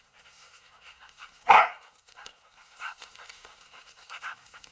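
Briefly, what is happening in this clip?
Two dogs play-wrestling, panting, with sharp single barks.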